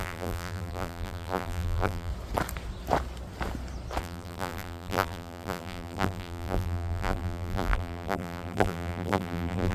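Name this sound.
footsteps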